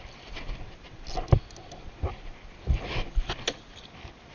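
Handling noise right at the microphone: a string of uneven knocks and rubs as a hand grips and moves the camera beside a spinning rod and reel, with the loudest knocks about one and three seconds in.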